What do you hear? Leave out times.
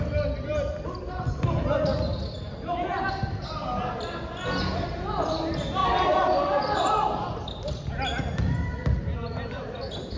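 Live basketball game in a large, echoing gym: a basketball bouncing on the hardwood court amid indistinct shouting from players and spectators.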